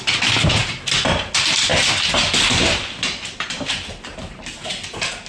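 Dogs' claws clattering and skittering on a hard floor as a black Labrador and a Saint Bernard puppy scramble after a thrown toy. The clatter is loudest in the first three seconds and then eases off.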